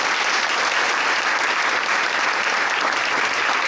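Audience applauding steadily, many hands clapping to welcome a speaker to the podium.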